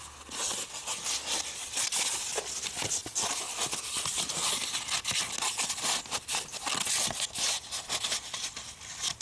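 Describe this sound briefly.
Plastic trim under a VW Jetta's dashboard being handled: an irregular run of scrapes, rubs and clicks of hard plastic as hands work the panel and its clips.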